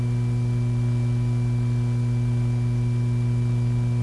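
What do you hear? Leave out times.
Steady electrical hum with a faint hiss, unchanging throughout: background hum of an old film soundtrack, with no mechanical sound from the gun.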